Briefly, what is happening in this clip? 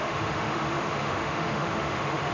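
Metal-cutting lathe running with a steady mechanical drone of motor and gearing and a low, even hum, with a faint knock or two.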